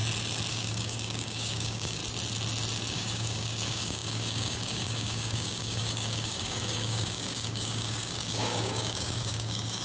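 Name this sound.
welding arc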